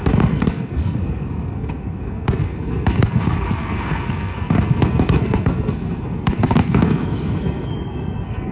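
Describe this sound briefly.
Aerial fireworks bursting.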